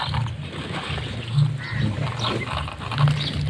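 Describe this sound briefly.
Plastic toy loader bucket scraping and scooping through sand and gravel, with scattered short scratchy clicks of grit, over a steady low background hum.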